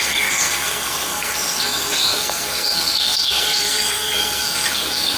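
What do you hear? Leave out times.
Small birds chirping and calling in woodland: many short, high chirps, several falling in pitch, over a faint outdoor hiss.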